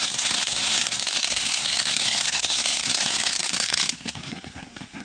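Ground firework fountain spraying white crackling sparks: a dense, continuous crackle and hiss that drops away suddenly about three and a half seconds in, leaving a faint sputter.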